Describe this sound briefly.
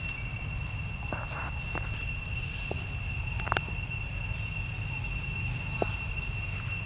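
Steady high-pitched drone of insects, one unbroken tone with fainter higher tones above it, over a low rumble, with a few faint clicks.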